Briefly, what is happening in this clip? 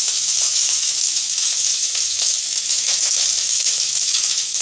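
Matumbo (beef tripe) sizzling as it dry-fries in a pan. A steady hiss is dotted with many small crackles and the scrape and tap of a wooden spoon stirring it.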